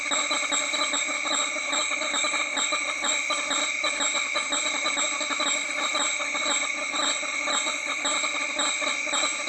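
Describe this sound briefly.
Male hammer-headed fruit bats giving honking display calls.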